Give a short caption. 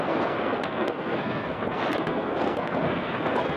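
Many fireworks and firecrackers going off at once, a dense, unbroken crackle of pops and bangs with scattered louder reports.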